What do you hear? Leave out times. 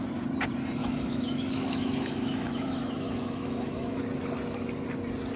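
A motorboat engine runs at a steady pitch.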